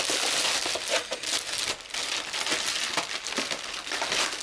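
Clear plastic bag crinkling as hands pull and crumple it: a dense run of crackles, loudest about half a second in.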